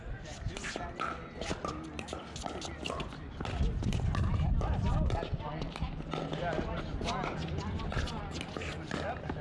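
Pickleball paddles hitting a plastic pickleball back and forth in a doubles rally: sharp pops about every one to two seconds.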